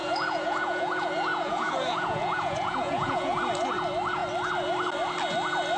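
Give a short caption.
Several emergency-vehicle sirens sounding at once.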